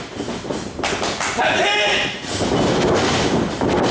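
Thuds from wrestlers on a wrestling ring's mat, with a shouted voice in the middle and loud, noisy sound building near the end.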